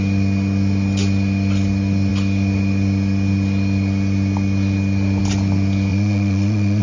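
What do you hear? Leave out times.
Steady machine hum in a cow barn, even and unchanging, with a few faint clicks.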